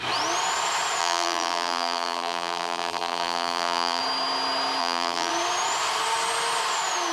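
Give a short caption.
Electric drill spinning up with its bit chucked tight, the motor whine rising fast, dipping and climbing again as the trigger is worked.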